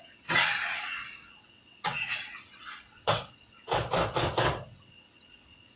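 Cookware and utensils handled at a stove: three short hissing, scraping bursts, then a quick run of four sharp knocks of metal about two-thirds of the way in.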